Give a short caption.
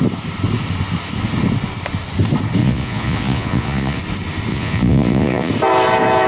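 Diesel locomotive horn sounding five blasts over the noise of a rolling train. The last four fall into a long, long, short, long pattern, the signal sounded when approaching a grade crossing.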